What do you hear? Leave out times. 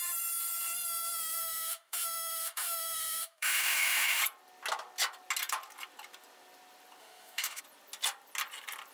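Handheld pneumatic tool cutting spot welds out of a rusted steel quarter panel, drilling and grinding through the welds to separate the old panel. It starts as a steady high whine.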